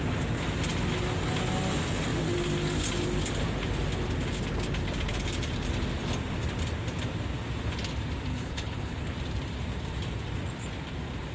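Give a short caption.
Bus engine running under steady road noise, heard from inside the moving bus.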